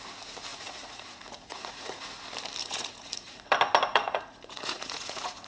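Clear plastic breadcrumb bag crinkling as it is handled over a bowl, with the loudest run of crackling about four seconds in.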